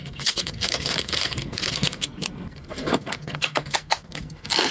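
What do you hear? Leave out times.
Close-up crinkling and crackling of a small plastic sachet handled by fingers, with many sharp little clicks.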